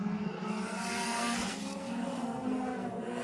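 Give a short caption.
Engines of a pack of short-track race cars running as they lap the oval.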